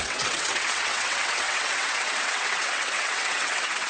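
Studio audience applauding; the clapping starts suddenly and holds steady.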